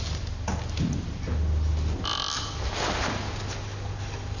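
Soft footsteps and small knocks on a stone floor, with a short squeaky creak about two seconds in, over a steady low hum.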